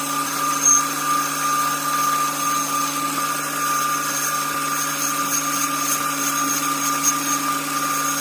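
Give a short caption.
Metal lathe turning a brass part, the cutting tool shaving off brass chips over a steady machine hum.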